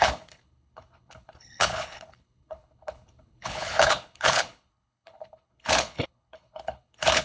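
A cordless drill-driver running in several short bursts, driving the screws that hold the band saw's gear-housing cover.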